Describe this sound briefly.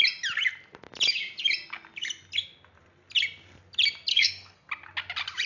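Several budgerigars chirping and squawking in quick, overlapping calls.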